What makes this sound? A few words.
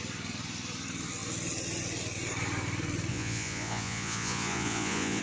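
lawn mower engine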